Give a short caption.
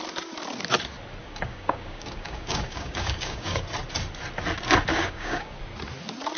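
Cleaver chopping through crispy deep-fried pork belly (bagnet) on a wooden cutting board.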